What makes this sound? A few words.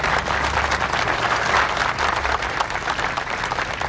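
crowd applause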